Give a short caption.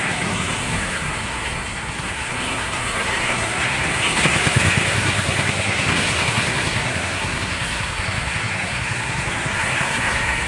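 Road traffic: motor vehicle engines running and passing.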